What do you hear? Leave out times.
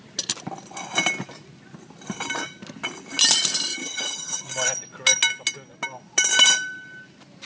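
Metal lifting keys and a pipe clinking and clanking against a metal access cover as the keys are fitted into its lifting holes.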